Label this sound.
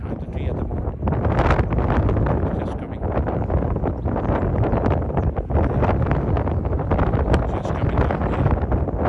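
wind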